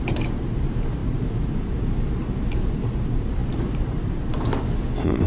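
Small steel pick and screwdriver scraping and clicking against a split wire retaining clip in the steel works of a 1920s Monroe Model K mechanical calculator as it is levered open. The clicks are faint and scattered, over a steady low hum.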